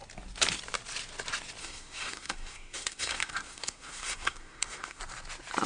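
Paper banknotes being counted by hand: a quick, irregular run of crisp rustles, flicks and snaps as the bills are peeled off a stack one by one.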